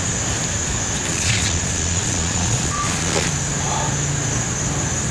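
Insects chirring steadily in a high, even drone, with a faint low hum beneath and a couple of faint clicks.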